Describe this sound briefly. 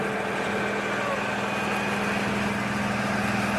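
Fire brush truck's engine and pump running steadily while spraying water, with a hiss over the engine note.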